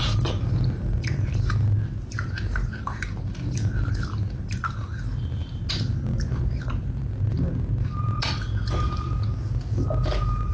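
Close-up mouth sounds of a person eating soft, wet red clay paste: sticky chewing and lip smacks, with short clicks throughout. Near the end come a few brief clinks and scrapes of a metal spoon against the plastic tub.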